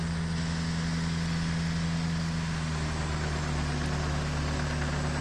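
Ditch Witch MX502 mini excavator engine running steadily near idle, its pitch dropping slightly about halfway through.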